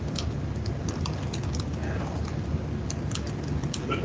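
Typing on a computer keyboard: irregular light keystrokes, a few a second, over a low steady hum.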